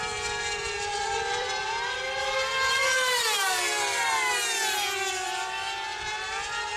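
Two model racing airplanes' small engines whining at high revs, their pitches sliding up and down as the planes circle the course, with a sharp rise and fall about three to three and a half seconds in as one passes close.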